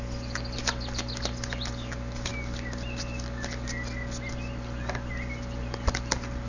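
Light, irregular clicks and ticks of oracle cards being handled and drawn from a deck, over a steady low hum. A few faint short chirps come in about a third of the way through.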